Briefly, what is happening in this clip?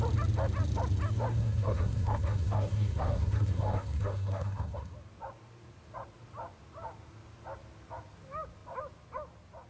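Snowmobile engine running with a steady low hum that rises and wavers in pitch for a while.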